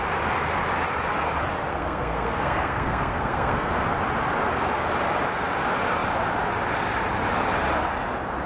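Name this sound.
siren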